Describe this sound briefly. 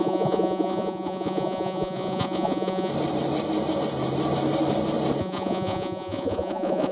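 Sieg SC2 mini lathe running in reverse while a form tool cuts a groove into a spinning aluminium bar: motor whine and cutting noise with no chatter.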